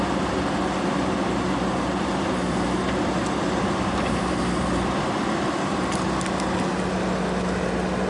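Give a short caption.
JCB 3DX Super backhoe loader's diesel engine running steadily under load while the machine works soil with its front bucket.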